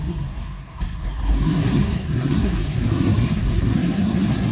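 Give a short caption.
1968 Chevrolet Camaro SS's V8 engine running loudly at idle.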